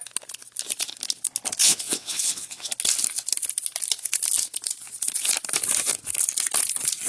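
Foil Pokémon booster pack wrapper crinkling and tearing as it is pulled open by hand: a dense, irregular run of sharp crackles.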